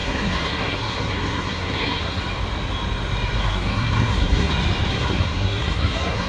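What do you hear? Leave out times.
Long freight train of autorack cars rolling past close by: a steady rumble of steel wheels on rail with clatter, and thin high squealing tones over the top.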